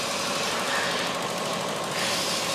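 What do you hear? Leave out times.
Ford C-Max 1.6 petrol four-cylinder engine running at idle, a steady even drone.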